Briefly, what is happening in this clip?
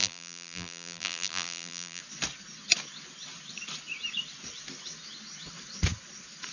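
Outdoor ambience: a steady high-pitched insect drone, with a few short bird chirps and scattered sharp clicks and knocks.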